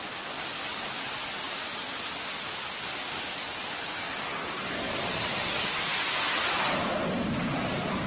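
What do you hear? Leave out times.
Fighter jet launching from an aircraft carrier deck at full power.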